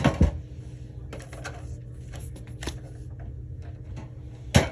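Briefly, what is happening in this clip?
Trading cards and their plastic packaging being handled on a playmat: scattered clicks and taps.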